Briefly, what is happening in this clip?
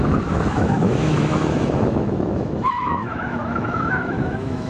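ZAZ Tavria hatchback with a 1.6-litre engine on slick tyres driven hard through an autoslalom course. The engine revs climb and fall back several times, and the tyres squeal in the turns.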